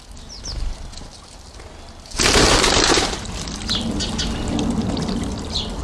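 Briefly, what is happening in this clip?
Common starling bathing in a garden bird bath, splashing the water with its wings, over the steady trickle of a small bubbling fountain.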